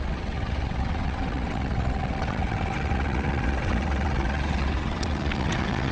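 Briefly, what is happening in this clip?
Mitsubishi L200's 2.5-litre four-cylinder diesel idling steadily.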